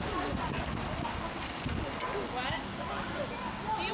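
Indistinct chatter from a group of passing cyclists, mixed with scattered light knocks and clicks and a sharper click about two seconds in.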